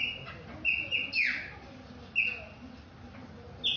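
Caged chopi blackbirds singing: a string of short, loud, clear whistled notes, several in quick succession in the first second and a half, then single notes about a second apart, each note slurring down in pitch.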